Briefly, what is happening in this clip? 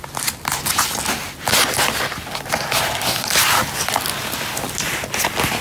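Fingers pressing and pinching the leather piping along the edge of a Bottega Veneta woven-leather wallet, giving faint scattered crinkles and small sharp clicks.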